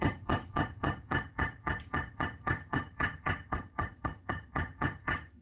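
Jewelry hammer striking the tip of a wire laid on a granite slab, flattening it into a paddle: a fast, even run of about four blows a second, each with a short light ring, stopping shortly before the end.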